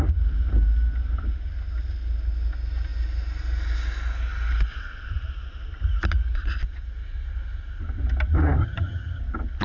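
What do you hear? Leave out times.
Wind buffeting the microphone.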